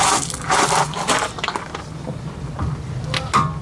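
Gravel crunching underfoot in a few short bursts as someone shifts and crouches, then two sharp clicks near the end.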